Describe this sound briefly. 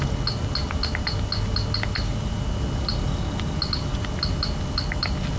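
Thumbs typing on the Samsung Reclaim's slide-out QWERTY keypad.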